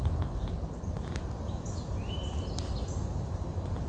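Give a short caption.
Songbirds calling and singing on and off, short chirping phrases that come one after another, over a steady low rumble of outdoor background noise.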